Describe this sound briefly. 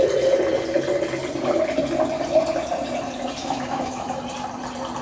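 Liquid candle wax pouring from the Pour X-Press 4500 dispenser's nozzle into glass jars, three pours one after another. Each pour is a steady running stream whose pitch rises slowly as the jar fills. Sharp clicks sound where one pour ends and the next begins.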